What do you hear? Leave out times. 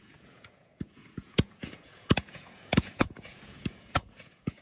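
Shotguns firing along a driven pheasant line: a rapid, irregular string of sharp reports, many of them faint and distant.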